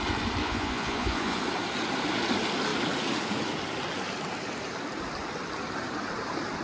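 A broad, fast-flowing river rushing past its bank: a steady wash of moving water, dropping slightly about three and a half seconds in.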